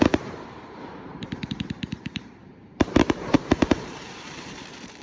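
180-shot firework cake firing in rapid volleys of sharp bangs: a loud cluster right at the start, a run of lighter pops about a second in, another loud volley around two and a half seconds in, and a few fainter pops near the end.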